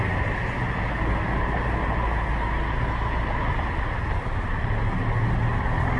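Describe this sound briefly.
Motor scooter riding in city traffic, heard through a helmet-mounted camera: steady wind rumble on the microphone over the scooter's engine and the surrounding cars.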